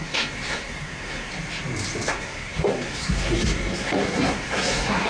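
Scattered knocks and shuffling from people moving about in a cramped space, over a steady hiss, with faint murmured voices. A low bump comes about three and a half seconds in.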